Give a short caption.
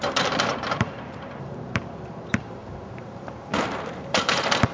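Basketball bouncing on an outdoor asphalt court: scattered single sharp bounces.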